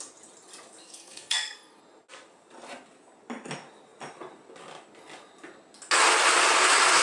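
Metal spoon clinking against a glass bowl and light knocks as cooked squash pieces drop into a blender jar and its lid goes on. About six seconds in a countertop blender starts and runs loud and steady, pureeing the boiled butternut squash.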